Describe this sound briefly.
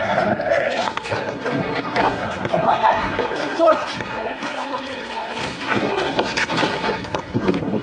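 Players' voices shouting and calling out during a pickup basketball game, over the bounces of a basketball on a concrete court and running footsteps.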